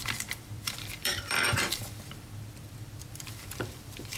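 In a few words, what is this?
screws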